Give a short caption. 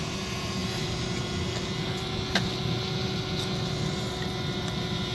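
DJI Mavic drone hovering: a steady propeller hum made of several held tones, over a low rumble.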